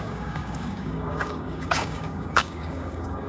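Footsteps through dry grass and brush, with a few light crunches and one sharper snap a little under two and a half seconds in, over a steady low outdoor background.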